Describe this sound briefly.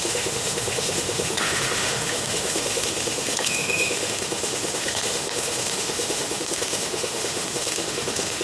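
Food sizzling steadily in a frying pan on top of a Winnerwell Nomad View wood-burning tent stove, with a few sharp pops and crackles scattered through the hiss.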